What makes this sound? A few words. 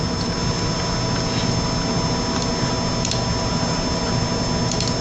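mouse click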